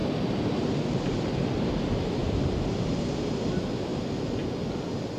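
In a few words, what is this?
noise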